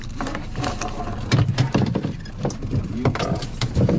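Irregular knocks and thumps of feet and gear against a boat's deck and hull, over a steady low rumble.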